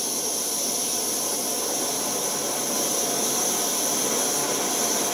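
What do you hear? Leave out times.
MSR WhisperLite Universal backpacking stove burner running in liquid-feed mode, a steady rushing hiss from the flame.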